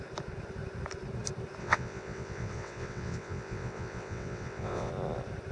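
Small dog whining: a wavering whine trails off at the start, a few light clicks follow, and a fainter whine comes near the end.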